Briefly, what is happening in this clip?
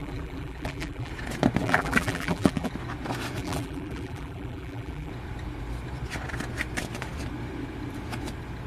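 Pages of a glossy paper booklet being handled and turned: faint rustling and light clicks of the paper.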